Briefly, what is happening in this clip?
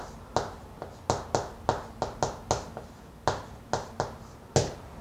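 Writing on a green board, stroke by stroke.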